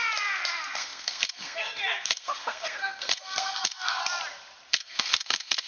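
Airsoft gas blowback pistol firing: single sharp cracks of the slide cycling, scattered shots and then a fast string of about eight near the end. Voices shout in between, a long falling yell at the start.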